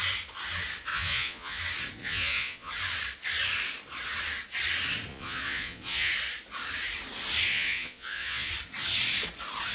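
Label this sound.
lint roller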